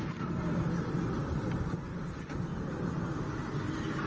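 Truck-mounted crane's engine running steadily while it lowers a load.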